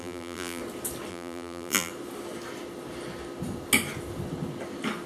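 A fork clicking against a plate as food is cut and gathered up: four short, sharp clicks about one to two seconds apart, with a little soft scraping between them.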